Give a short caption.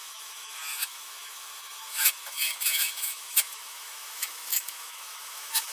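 A spinning epoxy resin blank being cut on a wood lathe with a hand-held turning tool.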